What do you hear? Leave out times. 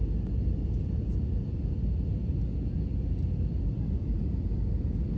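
Airbus A320-family jet heard from inside the cabin on final approach: a steady engine and airflow rumble with a faint steady hum.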